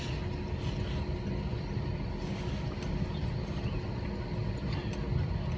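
Steady low cabin rumble of an Airbus A321-200 taxiing on the ground, engines at taxi idle, heard from inside the cabin, with a faint constant hum and scattered light clicks and rattles.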